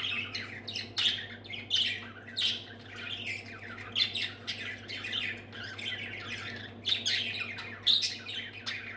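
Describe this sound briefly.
Several budgerigars chattering, a dense, unbroken stream of short chirping calls.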